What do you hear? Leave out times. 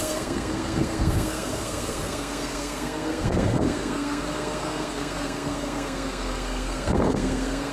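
Compact wheel loader's engine running, heard from inside the cab, its pitch drifting up and down a little as the machine drives and works. Several heavy knocks and clunks break in.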